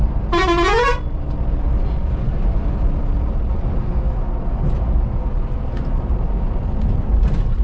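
A bus horn sounds once, a short blast that rises in pitch, about half a second in. Under it and throughout, the steady low drone of the Scania coach's engine and road noise is heard from inside the cab.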